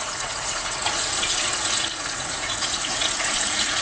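Raw potato fries deep-frying in hot oil just after going in, a steady vigorous sizzle with many small crackles.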